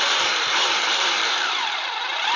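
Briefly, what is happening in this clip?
Panasonic EZ7880 28.8 V cordless rotary hammer drill running without a load. Its motor whine rises and falls in pitch several times as the speed changes.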